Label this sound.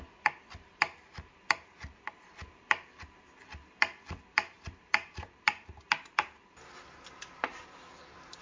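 knife chopping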